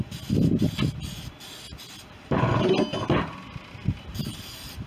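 Knocks and clunks of a welded steel hitch being handled and shifted, a cluster in the first second and the loudest, with a short metallic ring, about two and a half to three and a half seconds in.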